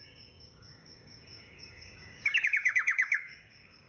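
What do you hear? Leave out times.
Yellow-vented bulbul (trucuk) singing.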